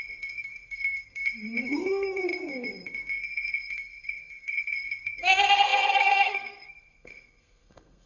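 Farm-animal calls like a sheep's bleating: one call that rises and falls in pitch, then a louder, wavering bleat about five seconds in. A steady high whistle-like tone runs under both.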